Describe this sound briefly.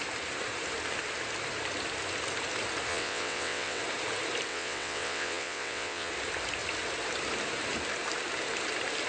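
Heavy rain drumming steadily on a tin roof, with runoff pouring off the eaves and a low rumble underneath.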